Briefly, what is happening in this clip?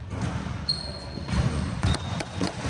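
Basketball bouncing on a hall floor amid players' play.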